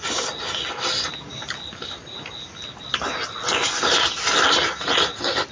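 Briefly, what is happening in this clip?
Close-miked eating sounds of people eating with their hands: irregular chewing and wet mouth noises.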